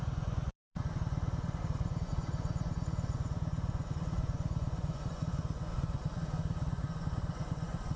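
Motorcycle engine running steadily while riding, a rapid even pulse. The sound cuts out completely for a moment about half a second in.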